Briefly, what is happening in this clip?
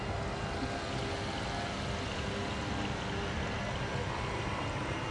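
Steady rushing noise like flowing water, with faint held drone tones beneath it: an ambient water soundscape.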